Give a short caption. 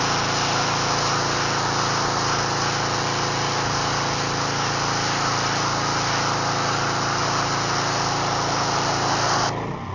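Gas pressure washer's engine running steadily under the hiss of the high-pressure water jet blasting dirt off concrete.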